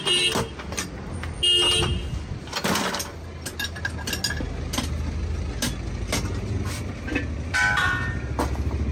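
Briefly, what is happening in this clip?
Metal parts of a two-burner gas stove being handled and knocked: scattered clanks and taps, with a few short metallic rings.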